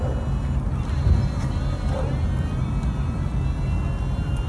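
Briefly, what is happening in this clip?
Audi A4 Cabriolet electro-hydraulic soft-top mechanism folding the roof open.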